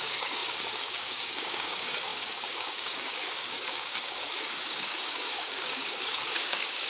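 Water splashing and churning steadily as a mass of large fish thrash at the surface, feeding on floating vegetable leaves.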